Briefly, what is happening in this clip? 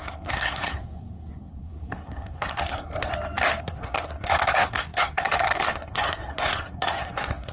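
Small hard toys being handled: clicks, knocks and clattering.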